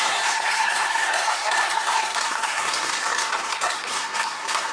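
Audience applauding, dense and steady, with one long high held note rising over the clapping during the first two seconds.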